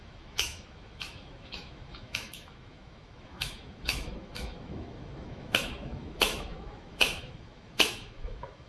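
Hand pruners snipping the lower branches off the base of bare-root spruce seedlings: about a dozen sharp clicks at irregular intervals, in quick runs with short pauses between.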